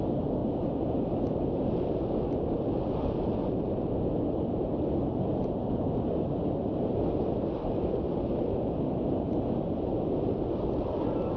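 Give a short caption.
Wind rushing over the microphone of a camera mounted on a hang glider's wing in flight: a steady, heavy wind noise that stays at the same level throughout.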